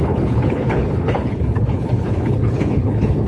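Underground coal-mine machinery running with a loud, steady low rumble and irregular metallic clattering.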